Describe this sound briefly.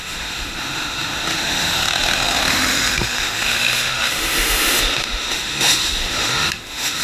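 Motocross dirt bike engine heard from on board, revving hard and dropping back again and again as it accelerates and shifts through the gears, with other dirt bikes running close ahead.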